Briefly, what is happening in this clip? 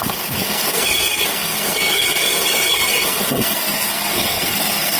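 Die grinder with a carbide porting burr cutting the aluminium port of an RB26 cylinder head, a steady high whine in two stretches with a few short clunks between them.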